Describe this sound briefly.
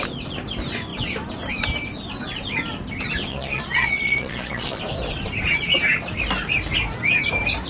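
A flock of young Muscovy ducks calling with many overlapping high-pitched peeps and short whistles as they are driven out of the pen.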